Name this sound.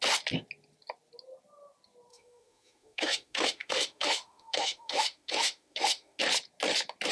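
paintbrush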